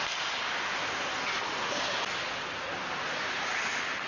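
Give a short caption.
Referee's whistle in an ice rink, blown in three short steady blasts.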